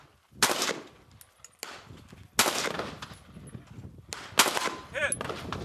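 Shots from a short-barrelled 11.5-inch CAR-15-style carbine: four sharp cracks one to two seconds apart, the first quieter than the rest.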